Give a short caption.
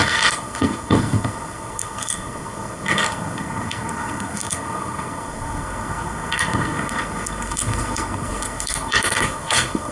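Plastic K'nex rods and connectors being handled and snapped together: scattered sharp clicks.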